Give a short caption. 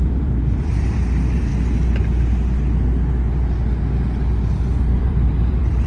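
Passenger ship MS Helgoland under way at low speed, its engines making a steady deep rumble.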